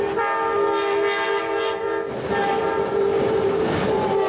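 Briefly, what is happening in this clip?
Amtrak passenger train's diesel locomotive sounding its horn in long blasts.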